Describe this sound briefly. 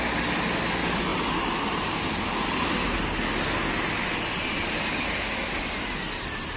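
Street traffic: cars going by on a town road.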